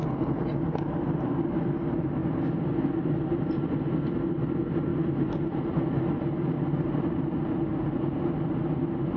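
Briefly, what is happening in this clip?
Steady low drone of a WestJet Boeing 737's jet engines and rushing air, heard from inside the passenger cabin in flight.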